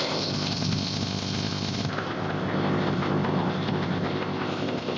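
Steady drone of an aircraft's engines, changing abruptly about two seconds in to the rougher, lower running of a tank engine.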